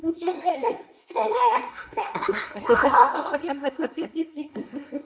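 A toddler and an older child laughing together in rapid bursts during rough play, loudest around two and a half seconds in.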